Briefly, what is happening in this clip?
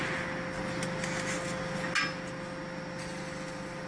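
Hydraulic power unit of an ENERPAT VB30S vertical baler running with a steady hum while the platen presses the bale, with a few sharp clicks and knocks.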